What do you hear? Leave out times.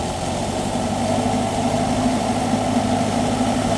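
Kubota V2403 four-cylinder turbo diesel, taken from a DC60 combine harvester, running steadily under load on a ride-on paddy tiller. It grows a little louder as the machine comes closer.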